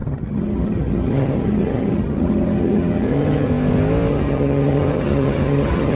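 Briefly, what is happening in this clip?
A B-Mod dirt-track race car's V8 engine, heard from inside the cockpit at racing speed.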